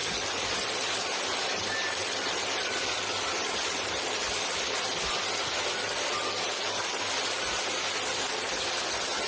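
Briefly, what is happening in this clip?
Sliced onions sizzling steadily in hot oil in a frying pan as they are sautéed and tossed with a plastic spatula until golden brown.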